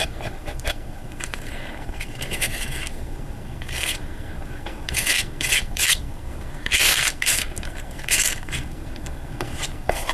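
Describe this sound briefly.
Paper being worked by hand at a craft table.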